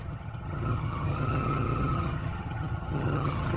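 Motorcycle engine running steadily in low gear as the bike crawls over a rough, slippery dirt track where its wheels are losing grip. The engine builds a little over the first second, then holds.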